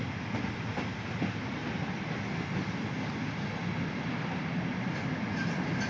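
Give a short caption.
A ballast train's open freight wagons rolling past close by, a steady rumble of steel wheels on the rails.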